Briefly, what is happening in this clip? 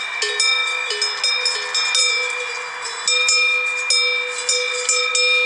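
Many metal bells clanking and ringing at once, struck irregularly at several different pitches, with each note ringing on after it is struck.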